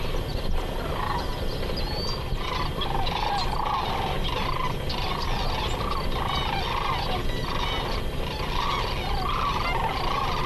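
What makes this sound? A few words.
crane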